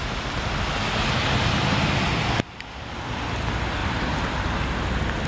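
Steady wind noise buffeting the microphone over a hiss of storm water and passing road traffic on wet pavement. The sound breaks off abruptly about two and a half seconds in and builds back up.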